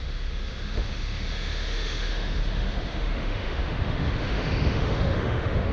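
Rumbling street traffic and road noise heard from a moving bicycle, swelling to its loudest about four and a half seconds in, then easing.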